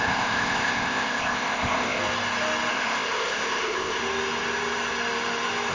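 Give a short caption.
Electric heat gun running steadily, its fan blowing with an even whoosh and a steady motor hum.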